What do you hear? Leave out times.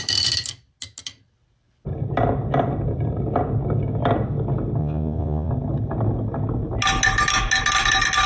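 Glass marbles rolling down a wooden wave-track slope with a low rumble and dropping into a toy truck's trailer, clinking against one another and the trailer bed.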